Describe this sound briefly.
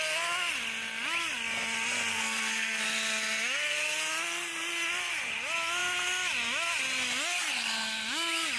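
Small two-stroke nitro (glow-fuel) engines of radio-controlled cars, revving up and down over and over as the cars are driven, with a steady lower engine note underneath.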